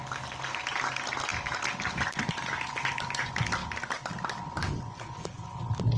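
Audience applauding: dense, scattered hand clapping that thins out near the end.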